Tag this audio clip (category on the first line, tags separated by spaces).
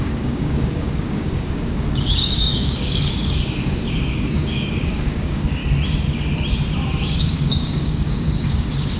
Soundscapes > Nature
soundscape weather-data raspberry-pi modified-soundscape data-to-sound nature field-recording natural-soundscape artistic-intervention phenological-recording alice-holt-forest sound-installation Dendrophone